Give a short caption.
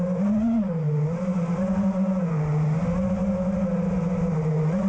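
FPV freestyle quadcopter's brushless motors and propellers whining, the pitch swelling up and down with throttle.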